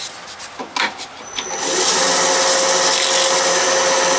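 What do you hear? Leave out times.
A rag rubbing oil into the inside of a segmented wooden bracelet in quick, rhythmic strokes.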